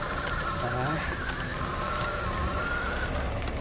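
Electric skateboard's motor whining at a steady pitch as it rolls over rough dirt, with the low rumble of its tyres. The whine fades out a little over three seconds in.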